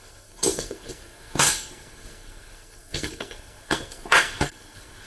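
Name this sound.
RC transmitter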